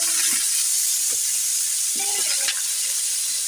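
Squash pieces frying in hot oil in a wok, a steady loud sizzle as the pieces go in, with a couple of brief clicks.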